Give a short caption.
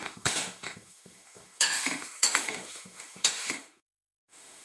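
A metal spoon stirring sliced onions frying in oil in a stainless steel pot, with repeated clinks and scrapes of the spoon against the pot over a soft sizzle.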